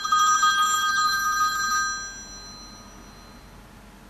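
A telephone ringing: one warbling ring, loud for about two seconds and then fading away. It is the unanswered phone call that ends the track.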